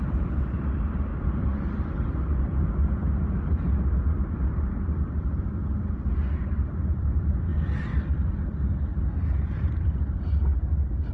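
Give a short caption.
Car driving on a town road: steady low engine and road rumble.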